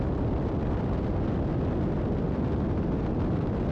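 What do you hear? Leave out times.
Steady low roar of highway driving at speed: tyre and wind noise, with a semi truck pulling a dump trailer running alongside. The level stays even throughout, with no horn, gear change or engine note standing out.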